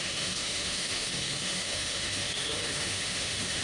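Onion-tomato masala frying quietly in a kadai, a faint steady sizzle, with a soft brief sound near the end as grated coconut is tipped in.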